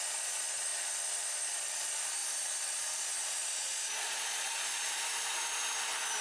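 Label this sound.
tile saw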